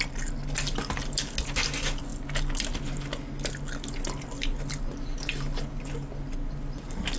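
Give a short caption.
Close-miked chewing and biting of a McDonald's burger and french fries: irregular small wet clicks and crunches over a low steady hum.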